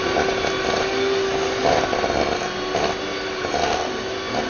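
Electric hand mixer running at a steady speed, creaming butter and brown sugar in a stainless steel bowl, with a few clicks of the beaters against the bowl.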